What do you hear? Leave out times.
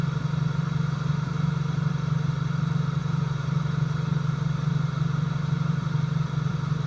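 Car engine idling with a steady low hum.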